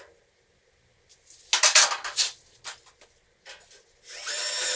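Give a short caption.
Hand work on galvanized steel drywall studs and tracks.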